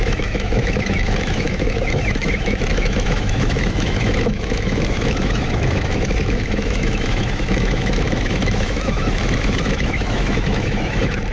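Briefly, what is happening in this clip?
Traxxas Stampede RC monster truck driving fast over loose gravel, heard from a camera mounted on the truck. It is a loud, steady rush of tyres crunching and throwing stones, mixed with drivetrain noise.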